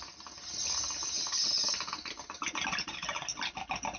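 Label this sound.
bong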